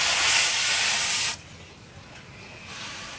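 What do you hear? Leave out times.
A steady low hum while the cleaver blade heats in a charcoal forge.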